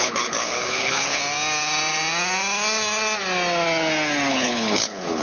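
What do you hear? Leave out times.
1/5-scale HPI Baja's two-stroke petrol engine running hard around a dirt oval.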